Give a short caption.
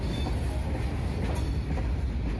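Goods train of open freight wagons rolling slowly past: a steady low rumble of steel wheels on the rails, with frequent irregular clicks and clanks.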